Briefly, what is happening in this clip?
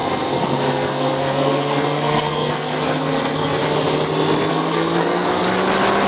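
Motorcycle engine under way on a race track, with heavy wind rush over the microphone.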